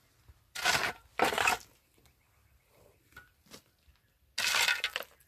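Metal shovel scraping and scooping into gravelly, stony ground: four separate rough strokes, two close together early and two more later.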